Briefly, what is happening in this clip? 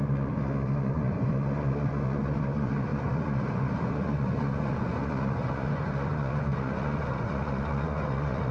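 Fortschritt E514 combine harvester running at work.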